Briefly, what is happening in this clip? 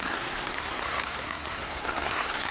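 Steady rain falling on shallow water and wet mud.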